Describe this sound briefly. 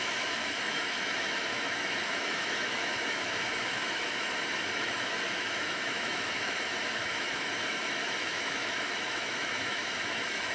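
Steady rushing hiss of a soldering flame heating a metal plate with gold pieces on it until the plate glows red and the solder runs. The hiss swells slightly.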